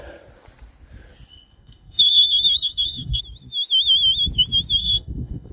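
A loud, high trilling whistle, its pitch warbling rapidly, sounded for about three seconds from about one and a half seconds in with two brief breaks, over a low rumbling noise.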